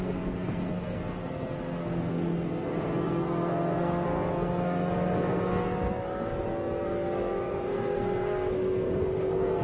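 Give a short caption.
A Mazda MX-5 NC's 2.5-litre engine heard from inside the cabin while it is driven hard on a race track. The engine note climbs in pitch under acceleration and drops back several times, at gear changes and lifts for corners.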